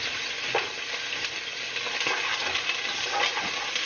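Chopped onion, green onion and celery, kept in the freezer, frying in hot olive oil in a pot: a steady sizzle with frequent sharp pops of spattering oil. A spoon stirs them near the end.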